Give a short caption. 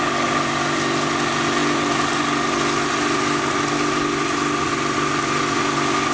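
115 hp outboard motor running at a steady, unchanging speed while the boat tows a tube.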